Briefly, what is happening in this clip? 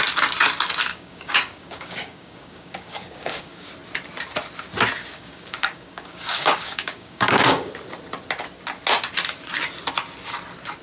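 Small cardboard blind box and its pin packaging being handled and opened by hand: scattered rustling and light clicks.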